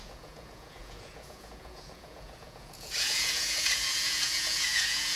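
A loud, steady whirring hiss that starts suddenly about three seconds in, after a quiet stretch with faint clicks.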